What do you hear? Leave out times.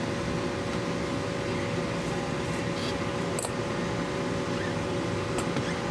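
A 600 RPM cordless drill runs steadily at constant speed with a steady motor whine. It is spinning a CB radio's channel-selector shaft continuously to wear-test the rotary encoder.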